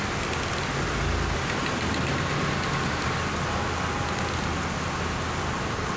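Road traffic on a wet, snowy street: a pickup truck rolls slowly past close by with a low engine hum, over a steady hiss of tyres and traffic. A brief low thump comes about a second in.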